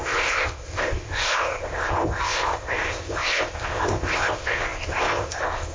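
A metal utensil stirring and cutting through a flour-and-water batter in a mixing bowl: soft scraping strokes, about two a second.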